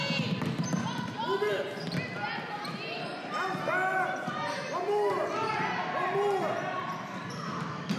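Basketball being dribbled on a hardwood gym floor amid many short sneaker squeaks from players running, in an echoing gym with voices.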